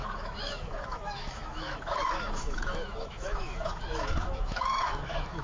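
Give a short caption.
A large flock of common cranes calling, many calls overlapping.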